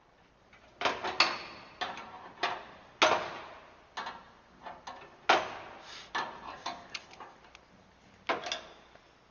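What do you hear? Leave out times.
Steel wrench clicking and clinking on the brass flare nuts of a refrigeration solenoid valve as it is refitted and turned to tighten the flare joints.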